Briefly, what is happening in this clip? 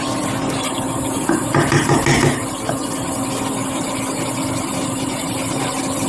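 Potato and tomato masala frying in a pan with a steady sizzle.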